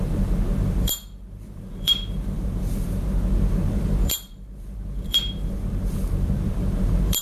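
S.T. Dupont Ligne Gatsby lighter's two-tone gold and silver lid snapped open and shut, five sharp metallic clicks a second or two apart, each with a brief high ringing ping.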